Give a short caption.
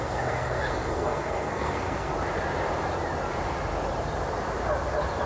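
Steady hiss of light rain on a misty hillside.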